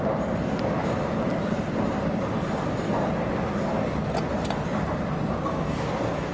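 1972 KONE ASEA-Graham inclined elevator running: a steady mechanical rumble with a faint hum, and a couple of light clicks a little past halfway.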